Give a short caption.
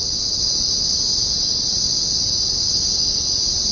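Night insects shrilling steadily.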